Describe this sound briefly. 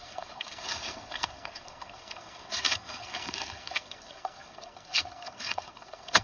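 A short-handled shovel digging into soil, a run of quick scrapes and chops as the blade bites the dirt, over the steady trickle of a garden waterfall.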